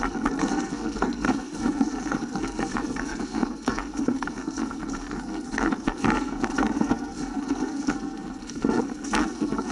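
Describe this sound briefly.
A mountain bike rolling downhill on a wet, muddy dirt track with water running along the ruts: steady tyre rush through mud and water, with frequent knocks and rattles as the bike jolts over rough ground.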